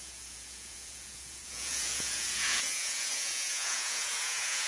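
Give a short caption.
Spray foam injection gun hissing as polyurethane foam is shot into a closed wall cavity through a drilled hole.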